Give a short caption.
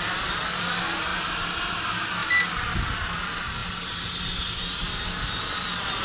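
JJRC H8D quadcopter's four motors and propellers buzzing with a steady whine as it hovers and drifts overhead, the tone wavering up and down as it moves.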